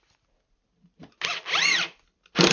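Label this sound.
power drill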